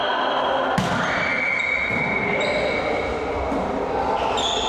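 A volleyball smacks sharply about a second in, and again near the end, amid players' voices. A thin high steady tone hangs for about two seconds after the first hit.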